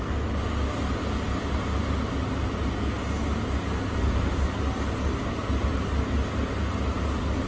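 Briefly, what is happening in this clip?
Steady low rumble of background noise.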